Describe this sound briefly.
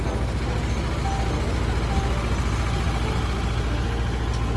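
Steady low rumble of city street traffic.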